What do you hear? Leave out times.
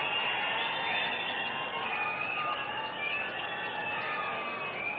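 A crowd cheering and calling out, with many overlapping long, wavering high tones, slowly dying down.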